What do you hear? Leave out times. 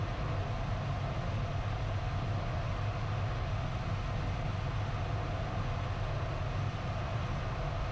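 Steady rushing airflow in a DG-800 glider's cockpit, heaviest in the low end. Over it.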